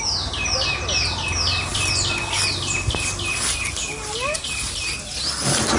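A bird calls a rapid, even series of descending whistled notes, about two and a half a second, which fades out partway through. A short rustling noise comes near the end.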